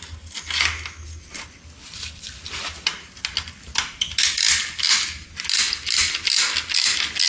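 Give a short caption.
Piston ring compressor being ratcheted tight around a piston's new rings, squeezing them so the piston can slide into the cylinder bore.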